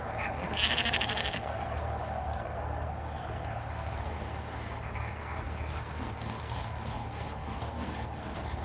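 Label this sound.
sheep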